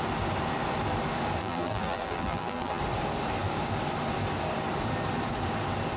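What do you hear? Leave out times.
Steady roar of a glassblowing studio's gas-fired furnace and glory hole burners.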